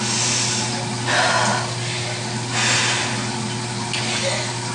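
A woman breathing hard from exertion, with three heavy breaths about a second and a half apart, over a low steady hum. A small click about four seconds in.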